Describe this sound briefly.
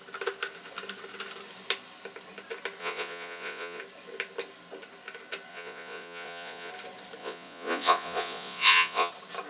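Plastic housing of a Preethi Blue Leaf mixer grinder being reassembled by hand: irregular light clicks and knocks of plastic parts, screws and a screwdriver.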